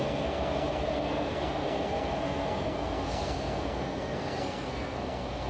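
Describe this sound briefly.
Tobu 9000 series electric train running through the Yurakucho line tunnel, heard from inside the car: a steady rumble of wheels and motors with a low hum.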